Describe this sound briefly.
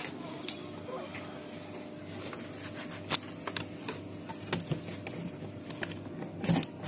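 Whirlpool refrigerator running with a steady hum, just after its defrost timer and bimetal were replaced.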